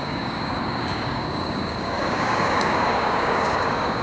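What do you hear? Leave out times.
Boeing 787 jet engines rumbling on the landing roll just after touchdown, fading as the airliner rolls away.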